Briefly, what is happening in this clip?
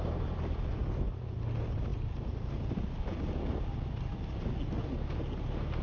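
Motorcycle engine running steadily while riding over a rough gravel road, with tyre and road noise throughout.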